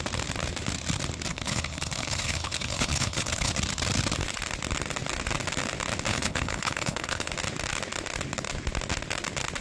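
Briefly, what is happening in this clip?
Ground fountain firework spraying sparks.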